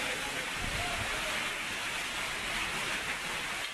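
Cyclone-force wind and heavy wind-driven rain making a loud, steady rushing hiss, with a low rumble of wind buffeting the microphone about a second in.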